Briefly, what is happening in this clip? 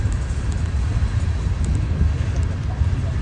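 Freight train of covered hopper cars rolling past close by: a steady low rumble of steel wheels on rail.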